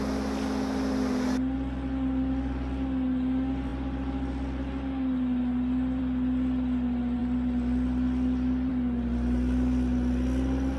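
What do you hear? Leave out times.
Diesel engine of a heavy forestry machine running steadily and loudly.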